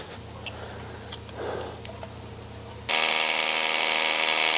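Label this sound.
drill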